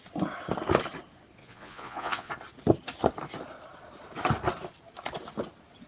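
Paperback picture book being handled and its pages flipped: irregular rustling in several short clusters, with a few light taps.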